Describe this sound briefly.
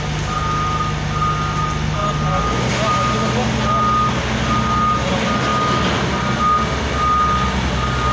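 Doosan wheeled excavator's diesel engine running, its engine note shifting, with the travel alarm beeping at a steady repeating rate as the machine drives.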